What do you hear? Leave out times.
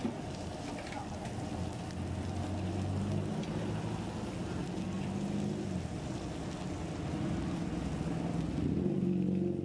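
Meat steaks sizzling steadily on a hot flat steel griddle, with a low engine hum from passing traffic underneath.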